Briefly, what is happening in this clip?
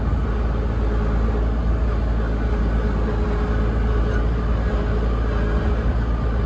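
Tractor engine running steadily at about 1650 rpm while pulling a no-till seed drill across rough ground.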